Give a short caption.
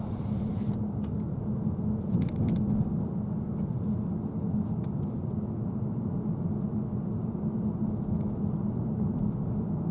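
Steady road and engine noise heard inside the cabin of a moving car, a low hum with tyre rumble, broken by a few faint clicks.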